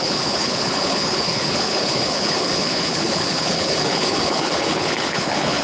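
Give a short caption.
Gauge 1 model trains running on the track: a steady rolling clatter of wheels over the rails. The sound changes abruptly a few times, at cuts between trains.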